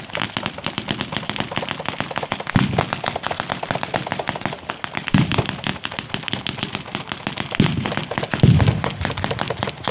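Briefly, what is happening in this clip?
Ground firework battery (Italian batteria) firing.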